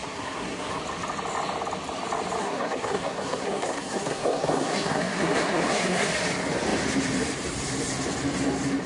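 Class 103 electric locomotive and its passenger coaches passing close by after coming out of a tunnel. The rolling noise and wheel clatter build up as the train approaches and are loudest a little past the middle, as the coaches go by.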